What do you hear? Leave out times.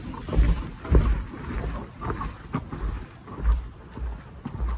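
Footsteps on a leaf-littered forest trail from someone carrying a canoe overhead, soft irregular thuds and rustles growing fainter as they walk away.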